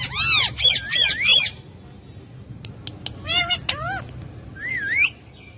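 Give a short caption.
Indian ringneck parakeets calling to one another.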